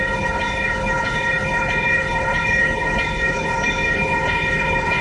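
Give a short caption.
Railroad grade-crossing warning bell ringing continuously at a steady level, over a low hum of waiting road traffic.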